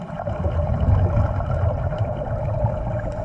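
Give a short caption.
Underwater sound picked up by a camera in a waterproof housing during a scuba dive.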